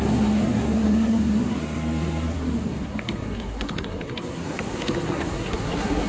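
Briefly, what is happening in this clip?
City bus driving, heard on board: a steady low rumble of engine and road.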